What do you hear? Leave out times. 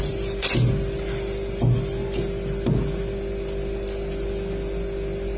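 Small sharp clicks and taps of a tester screwdriver and wires being worked into the terminal of a cooler switch, about half a dozen separate knocks.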